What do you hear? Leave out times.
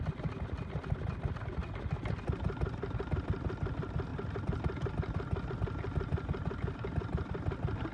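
Small vintage stationary engines running steadily with a fast, even beat.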